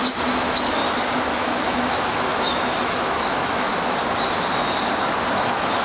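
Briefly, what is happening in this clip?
Short, high bird chirps scattered throughout, over a steady low background rush.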